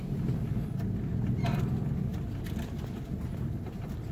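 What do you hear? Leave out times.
Toyota FJ Cruiser's V6 engine running at low speed, with tyres working over a rough dirt forestry track, heard from inside the cabin. A few sharp knocks and rattles come as it bumps along.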